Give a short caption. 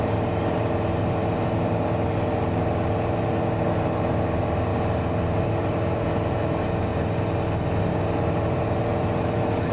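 Single-engine Mooney's piston engine and propeller droning steadily in flight, heard from inside the cabin: an even hum made of several steady tones over a rush of noise, with no change in pitch or loudness.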